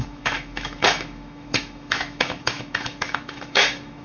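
A deck of tarot cards being shuffled by hand: a string of sharp, irregular card snaps and slaps, the loudest about a second in and near the end.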